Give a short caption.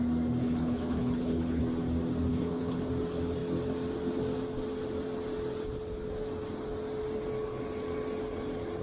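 Outboard motor pushing a small skiff at speed: a steady engine hum over a hiss of wind and rushing water.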